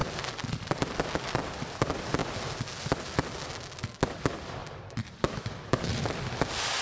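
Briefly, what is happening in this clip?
Dense fireworks barrage: shots launching and bursting in an unbroken stream of bangs and cracks.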